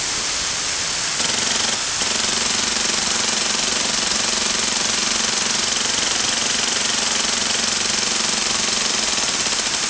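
Compressed air hissing loudly from a large leak in an airsoft EPAR electro-pneumatic conversion. From about a second in, the timer-pulsed air valve and gearbox start cycling rapidly, adding a fast, even, buzzing rattle over the hiss.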